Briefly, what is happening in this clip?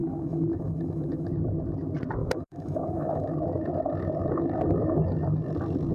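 Bicycle descending a gravel track, heard from a handlebar-mounted camera: a steady low rumble of wind on the microphone and tyres on loose gravel.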